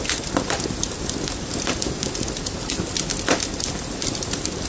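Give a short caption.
Campfire crackling: a steady low hiss with irregular sharp pops and snaps.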